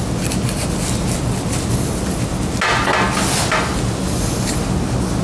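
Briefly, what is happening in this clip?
Metal spatula sliding under a cut round of sugar cookie dough on a floured pastry cloth: faint scraping and rubbing.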